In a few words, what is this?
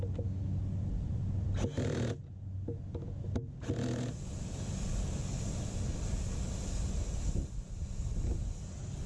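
cordless drill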